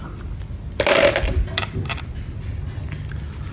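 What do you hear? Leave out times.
Loose steel bolts and tools being handled over a transmission valve body.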